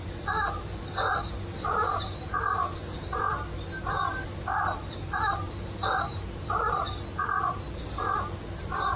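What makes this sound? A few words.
animal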